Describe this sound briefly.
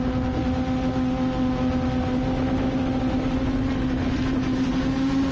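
Steady buzz of a small multirotor drone's motors and propellers in flight. It holds one pitch throughout.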